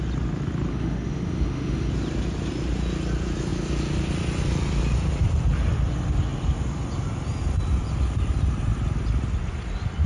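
SRT QSY-class diesel-electric locomotive 5205 approaching with a low rumble, then sounding its horn near the end: one loud single-note blast about a second long, with a brief break in the middle.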